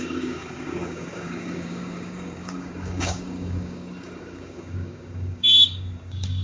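Road traffic: heavy vehicle engines running with a steady low hum, and a motorcycle passing. A short shrill tone sounds about five and a half seconds in, the loudest moment.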